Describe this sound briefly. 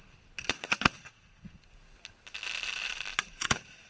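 Hand-fired fireworks display heard from the firing line: a rapid, irregular series of sharp booms and pops as shells launch from the mortar racks and burst overhead.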